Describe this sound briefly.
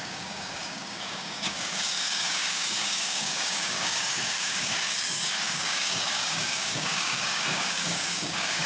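Steam locomotive letting off steam.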